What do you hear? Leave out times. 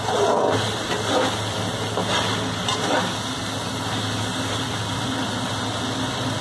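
A cauliflower, potato and meat curry sizzling in a metal wok, with a slotted metal spatula scraping and knocking against the pan as it is stirred.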